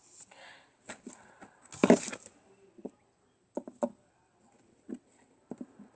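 Hard plastic toy figurines being handled and set down on a tabletop: scattered light taps and clicks, with one louder clatter a little over one and a half seconds in.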